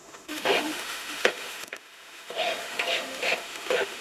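Short scrapes and knocks of a utensil against cookware, with two near the start and a quick run of several more in the second half.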